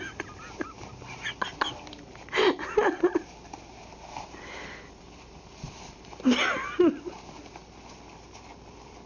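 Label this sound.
laughter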